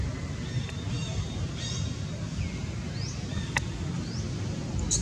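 Outdoor ambience: a steady low rumble with small birds chirping, short rising calls every half second or so, and a few quick falling calls near the end. A single sharp click about three and a half seconds in.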